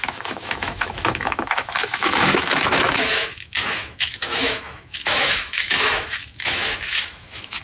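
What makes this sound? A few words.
pouring sugar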